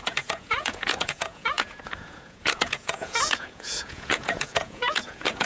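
Seneca Dragonfly MKII .22 multi-pump pneumatic air rifle being pumped by hand: its butterfly-linkage pump lever makes a rapid, irregular run of sharp clicks and clacks with each stroke, and there are a couple of short hisses of air near the middle.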